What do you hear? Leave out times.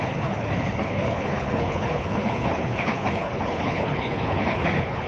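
Interior running noise of a KRL electric commuter train at speed: a steady rumble of wheels on rail and the moving car.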